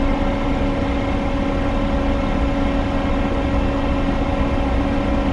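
Steady mechanical hum with a constant low drone that does not change in pitch or level.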